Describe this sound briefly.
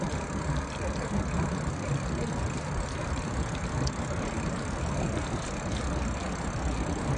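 Dense city road traffic: a steady wash of engine and tyre noise from many passing vehicles, with a few faint clicks.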